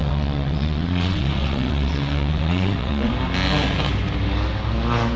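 Race car engines accelerating, their pitch climbing in repeated rises as they pull through the gears, over a steady low rumble.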